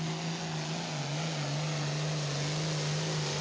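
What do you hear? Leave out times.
Hot Farm class pulling tractor's turbocharged diesel engine held at full throttle under load on a pull, very loud and steady.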